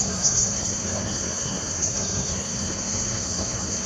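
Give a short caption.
Steady high-pitched insect chorus.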